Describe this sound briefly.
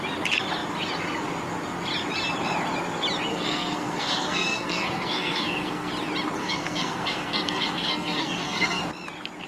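A flock of black-winged stilts calling, with many short, sharp calls overlapping in a dense chorus.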